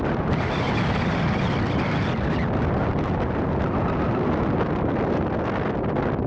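Wind blowing hard across a phone microphone: a loud, steady rush of noise that flutters and buffets throughout.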